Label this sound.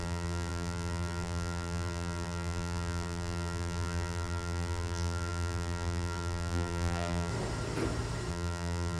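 compressed air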